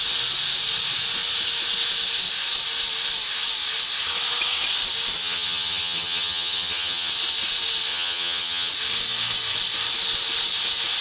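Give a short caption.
Electric angle grinder with an abrasive sanding disc running steadily while grinding the wooden handle scales of a cleaver to shape, a high whine over a rasping grind, with the motor pitch wavering slightly under load.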